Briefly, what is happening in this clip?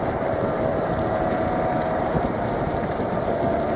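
Motor scooter engine running at road speed under a steady rush of wind and road noise.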